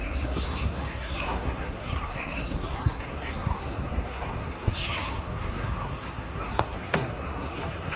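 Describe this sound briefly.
A flock of 24-day-old broiler chickens peeping and chirping, with many short overlapping calls, over a low steady background, broken by a few sharp clicks.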